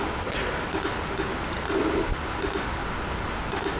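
Computer mouse clicking: about ten short sharp clicks, some in quick pairs, over a faint steady hiss.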